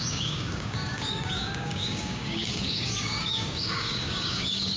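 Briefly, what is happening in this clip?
Many small birds chirping and twittering, short high chirps overlapping one another throughout, over a steady low background murmur.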